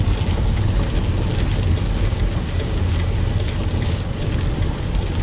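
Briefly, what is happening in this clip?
Rain falling on a car's windscreen and body, many small ticks over an even hiss, heard from inside the cabin over the car's steady low rumble.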